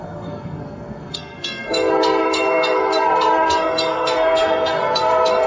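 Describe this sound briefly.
Diesel freight locomotive's multi-chime air horn sounding the grade-crossing signal, long, long, short, long, as the train approaches.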